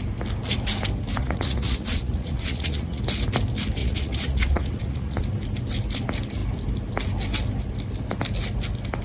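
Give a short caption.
Two sugar gliders nibbling a piece of crisp apple: many small, sharp crunches and wet bites in quick, uneven succession, over a low steady hum.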